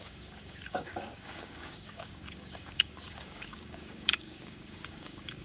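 People eating: spoons and chopsticks clicking against bowls and plates a few times, with chewing, over a steady low background hum.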